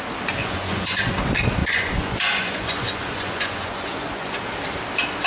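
Scattered light metallic clicks and knocks of tools and gloved hands working an elevator landing-door sill and its steel mounting brackets, busiest in the first half, over a faint steady low hum.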